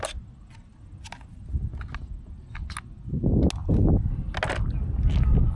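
A string of irregular sharp clicks and snaps as an action camera and its mounting parts are handled and unclipped from a hard carrying case, over low rumbling handling noise.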